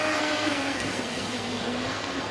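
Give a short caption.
Modified Tear-Into RC jet boat's water-cooled brushless inrunner motor and jet drive whining at speed over a hiss of water.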